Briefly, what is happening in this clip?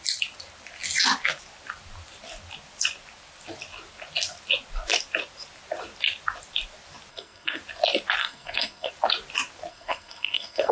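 Close-miked chewing and biting of a breaded, deep-fried croquette: a steady stream of small, crisp crackles and clicks.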